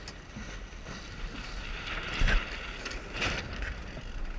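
Water and wind noise aboard a racing sailboat under way, with a loud thump about halfway through and a smaller one about a second later.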